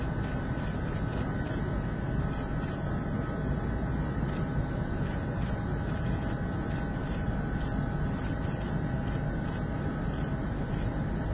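Jet aircraft turbine running on the apron: a steady low rumble with a held, even whine above it. Faint clicks come and go throughout.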